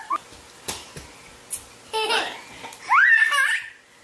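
A young child's giggles and high-pitched vocal sounds, ending in a longer squeal that rises and holds near the end, with a couple of light taps in between.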